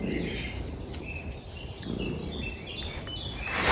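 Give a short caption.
Dogs play-wrestling on grass.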